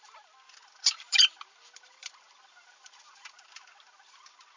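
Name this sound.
wrench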